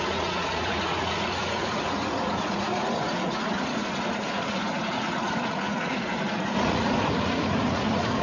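A 1968 Pontiac GTO drag car's V8 engine running at low speed, loud and steady. About six and a half seconds in, the sound turns deeper and slightly louder.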